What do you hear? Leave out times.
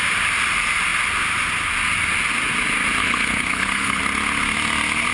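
Honda XR650R single-cylinder four-stroke dirt bike engine running under way over a steady rushing noise.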